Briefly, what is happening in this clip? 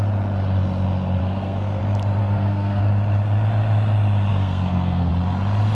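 Heavy diesel logging machine engine running steadily under load. Its pitch sags and recovers a few times as it lugs.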